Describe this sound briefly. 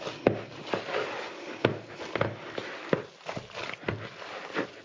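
Hands kneading a soft potato-and-quark dough, a run of irregular squelching and slapping.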